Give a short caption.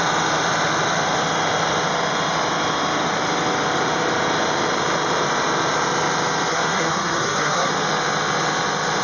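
Detroit Diesel two-stroke V6 diesel engine of a 250 kVA generator set, running steadily at constant speed.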